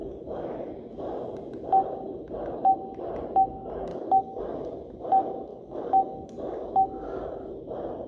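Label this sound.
white noise machine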